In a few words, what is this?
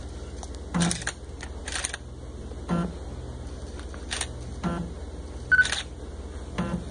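camera shutter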